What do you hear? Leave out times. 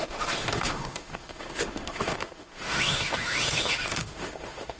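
Snowshoes crunching and shuffling in snow, with rustling of clothing and the sled's tow ropes as they are handled, in short uneven bursts.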